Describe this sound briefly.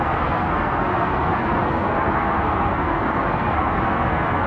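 Steady, even hum of distant city traffic over a wide urban area, with a faint steady tone underneath.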